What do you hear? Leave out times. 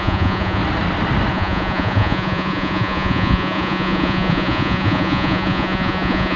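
Heavy diesel engines of mobile cranes running steadily while they carry a load.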